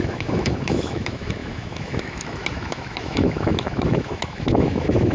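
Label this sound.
wind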